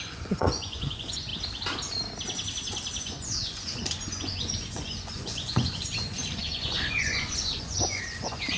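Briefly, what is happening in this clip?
Small songbirds chirping continuously.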